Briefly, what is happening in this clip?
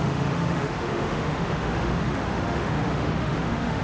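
Steady traffic noise from a busy multi-lane city street, with cars and motor scooters passing.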